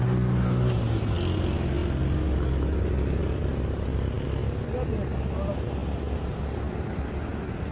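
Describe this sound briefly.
Car engine and road noise heard from inside a moving car: a steady low rumble with a hiss of tyres and wind, travelling slowly on a rough road.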